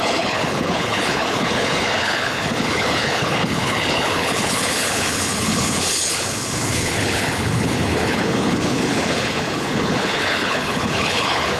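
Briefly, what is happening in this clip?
Freight train cars rolling past close by: a steady rumble of wheels on rail, with a rhythmic clickety-clack as the wheels cross rail joints, and a high wavering wheel squeal now and then.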